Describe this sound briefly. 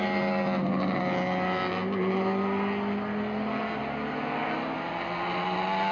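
Several classic racing motorcycles revving hard around the circuit, their engine notes climbing and dropping again and again as they accelerate and shift gears.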